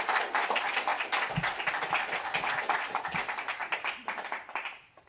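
Audience applauding, many hands clapping at once, dying away about five seconds in. Two dull low thumps sound under the clapping.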